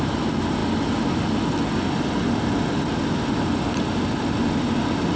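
Steady room noise: an even low hum with hiss and no distinct events.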